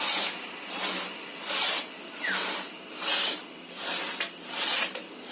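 Long two-man pit saw cutting through a large log by hand in even back-and-forth strokes, each stroke a rasping hiss, about eight strokes at a steady rate of a little more than one a second.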